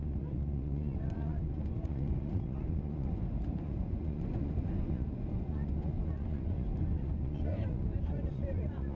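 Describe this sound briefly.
Boeing 737 cabin noise on final approach, heard from a window seat: a steady, loud low rumble of the jet engines and airflow over the fuselage.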